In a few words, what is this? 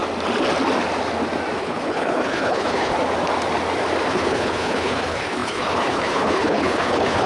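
waves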